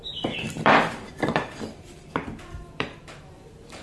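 Plastic spring-loaded corner clamps being handled and set down on a plywood workbench: a few sharp clicks and knocks, the loudest about a second in, then quiet handling.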